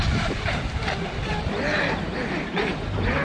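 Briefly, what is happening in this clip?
Brushless motor of an Atomik Barbwire XL2 RC speed boat whining across choppy water.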